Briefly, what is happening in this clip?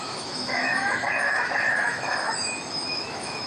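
Outdoor ambience: a steady, high, faintly pulsing chirring like crickets.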